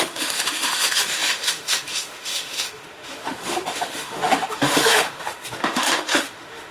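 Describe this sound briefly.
A cardboard shipping case being opened by hand, and shrink-wrapped card boxes slid out and stacked. Cardboard and plastic scrape and rustle in irregular bursts.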